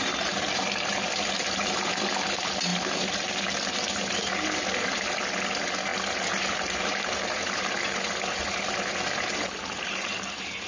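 Egg curry gravy simmering in a pan, a steady bubbling hiss, with one light clink about two and a half seconds in.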